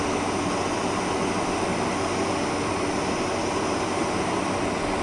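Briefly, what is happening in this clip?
Steady cabin noise inside a Boeing 747-400 as it taxis: a constant jet-engine hum with a few faint steady tones under the air-conditioning hiss.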